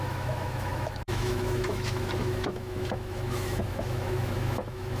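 Hand vacuum oil-extractor pump being stroked to draw engine oil up through a tube down the dipstick, giving sharp clicks at uneven spacing over a steady low hum.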